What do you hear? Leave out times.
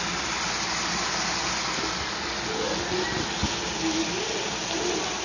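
Potato and cucumber pieces sizzling gently in oil in an open steel kadai, a steady hiss.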